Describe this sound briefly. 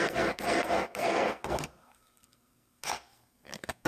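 Leatherworking hand tools on leather over a cutting mat: two spells of fast scraping strokes.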